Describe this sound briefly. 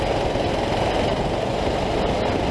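9 hp racing kart engine running at race pace, heard onboard as a steady, loud rumble mixed with wind rush, with no clear rise or fall in revs.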